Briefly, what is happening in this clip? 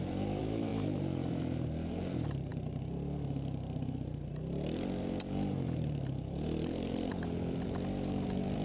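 Enduro dirt bike's engine, heard close from the rider's helmet, revving up and down repeatedly while riding a dirt course.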